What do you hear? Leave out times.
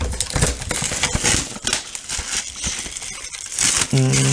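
Plastic wrapping on a trading-card box crinkling and tearing in irregular rustles.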